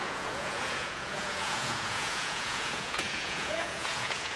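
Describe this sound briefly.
Ice hockey play: skate blades scraping and carving the ice under a steady hiss, with frequent sharp clacks of sticks and puck.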